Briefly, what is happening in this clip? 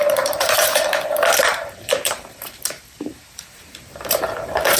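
Plastic balls rolling round the tracks of a three-tier plastic cat toy tower as kittens bat at them.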